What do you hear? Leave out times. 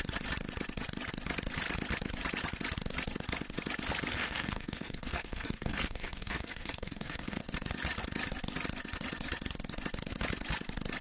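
Prototype VS-SWR pulse-jet rotary engine running: a loud, steady, fast run of sharp pops from its pulsed combustion, with no letup.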